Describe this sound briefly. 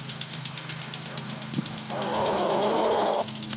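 Backyard hens giving short, soft calls over a steady low hum and a fast, even high ticking.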